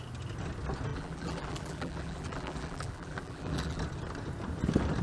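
Open game-drive vehicle driving off-road over rough ground: the engine runs with a low rumble while the body and fittings rattle and knock.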